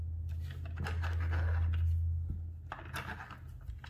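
Hands handling the thread and plastic body of a mini sewing machine: scratchy rustles and light clicks, over a steady low hum that fades out about two and a half seconds in.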